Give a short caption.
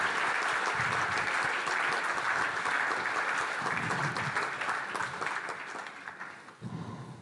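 Audience applauding.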